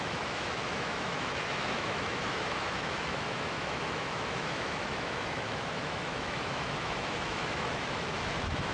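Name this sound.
ambient noise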